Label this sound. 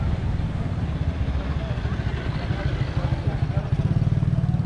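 motorbike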